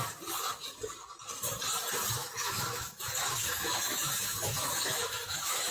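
A drawing pencil scratching over paper in quick shading strokes, heard close up as an uneven scratching hiss that breaks off briefly about one and three seconds in.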